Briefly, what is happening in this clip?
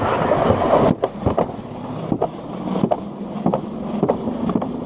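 Alpine slide sled running fast down a concrete track: a steady rumble broken by many sharp clicks and knocks.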